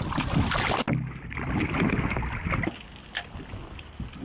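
Water splashing and churning as a striped bass is released over the side of the boat, growing louder, then cut off abruptly about a second in. After that, softer wind and water noise with one sharp click about three and a half seconds in.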